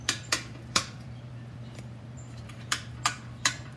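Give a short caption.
Six small, sharp clicks in two groups of three.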